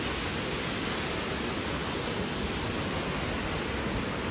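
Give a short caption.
Large waterfall plunging down a rock face: a steady, unbroken rush of falling water.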